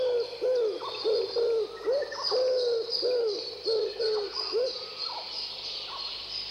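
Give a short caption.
Several birds singing together in a wet meadow.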